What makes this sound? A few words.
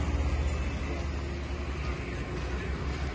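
vehicle engine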